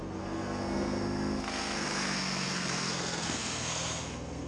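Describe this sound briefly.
Chainsaw cutting in several long stretches over a steady engine drone.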